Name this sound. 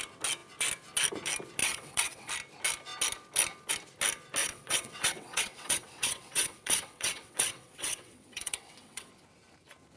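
ratchet wrench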